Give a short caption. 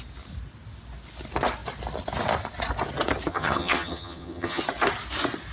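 A large folded paper poster being unfolded and handled: irregular crinkling and rustling of the stiff paper.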